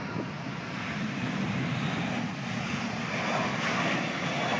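Jet airliner's engines running on the runway: a steady, broad rush that grows slowly louder.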